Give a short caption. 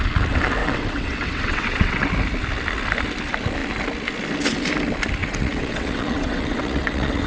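Mountain bike rolling along a trail: tyre rumble over the ground with a steady hum and scattered rattling clicks from the bike.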